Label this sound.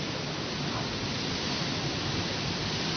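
wind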